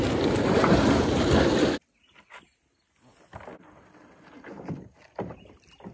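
A loud, rough rushing noise for about two seconds that cuts off abruptly, then faint, irregular splashes of a kayak paddle dipping into shallow river water as the kayak moves off.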